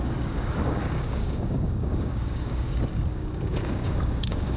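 Fishing boat's engine running steadily under wind buffeting the microphone, with a short click about four and a half seconds in.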